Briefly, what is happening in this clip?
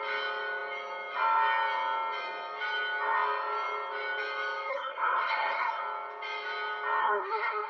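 Church bells chiming.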